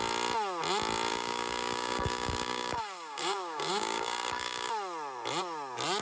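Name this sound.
chainsaw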